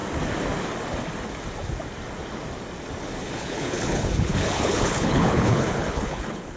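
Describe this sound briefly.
Small waves washing up onto a sandy beach at the water's edge.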